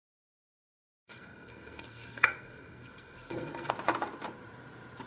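Silence for about a second, then soft clicks and plastic clatter from a capsule coffee machine being handled as its lid and capsule holder are worked. There is one sharp click about two and a half seconds in, over a low steady hum.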